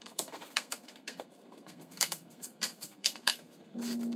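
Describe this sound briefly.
Workshop handling sounds: plywood panels and blue masking tape being laid out and taped together, with scattered clicks, taps and tape noises.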